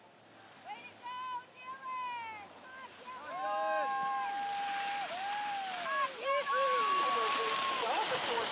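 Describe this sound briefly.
Outdoor rush with wind on the microphone.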